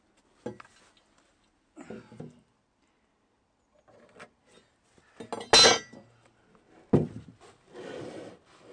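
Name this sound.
hand saw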